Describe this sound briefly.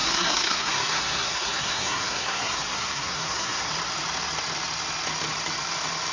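Bauer 20-volt 10-inch cordless electric chainsaw running and cutting through a block of solid oak, its chain chewing steadily through the wood in two long cuts.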